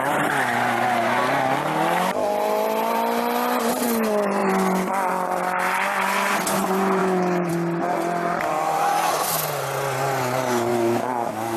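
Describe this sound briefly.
Toyota Celica GT-Four ST185 rally car's turbocharged four-cylinder engine revving hard on a stage, the pitch rising and falling again and again through gear changes and corners, across several clips.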